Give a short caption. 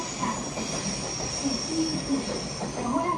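JR East E127-series electric train at a station platform.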